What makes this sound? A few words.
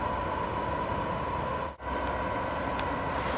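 insects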